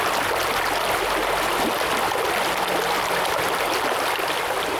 中路坑溪, 桃米里 - Stream sound
The sound of water streams
Zoom H2n MS+XY